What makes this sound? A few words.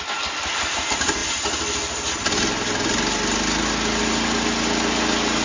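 sawmill engine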